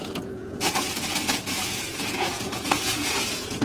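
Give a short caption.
Takeout packaging being handled.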